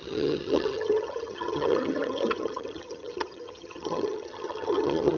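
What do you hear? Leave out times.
Scuba diver's breathing through a regulator, with exhaled bubbles gurgling and rushing, heard underwater.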